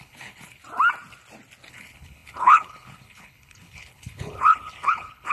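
Small puppy yapping: five short, high-pitched yips, each rising slightly in pitch, two spaced well apart and then three in quick succession near the end.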